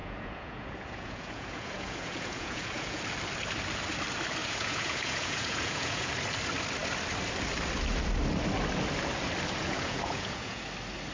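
Water of the Fountain of Neptune splashing and trickling into its basin, a steady hiss that swells as it gets closer and then fades near the end. A brief low rumble comes about eight seconds in.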